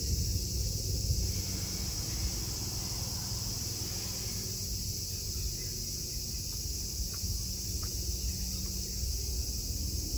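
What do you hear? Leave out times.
Steady, high-pitched chorus of insects, with a low rumble underneath.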